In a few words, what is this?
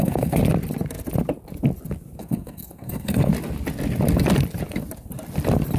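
trail movement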